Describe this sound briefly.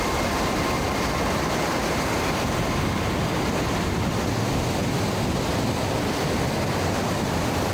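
Ocean surf breaking and washing up on a sandy beach, a steady rush of noise with wind rumbling on the microphone.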